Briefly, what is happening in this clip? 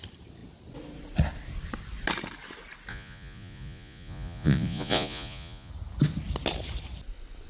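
Cricket bat striking balls in a practice net.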